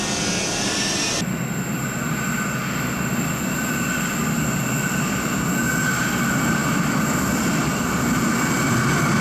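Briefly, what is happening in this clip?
Yellow Stadtbahn light-rail trains running through an underground station.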